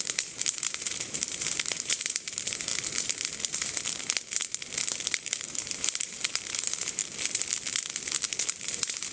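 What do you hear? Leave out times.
Freshly pruned green olive branches burning in a bonfire, the leaves crackling and popping in a dense, unbroken stream of small snaps.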